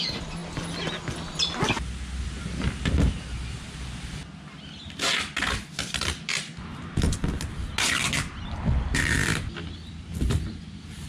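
Footsteps, then the rustling and knocks of a plastic tarp being handled and spread over the back of a car, in short irregular bursts.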